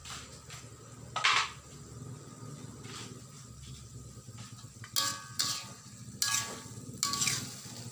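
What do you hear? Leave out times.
A spatula scraping and clinking against a wok while stir-frying chicken, with food sizzling in the pan.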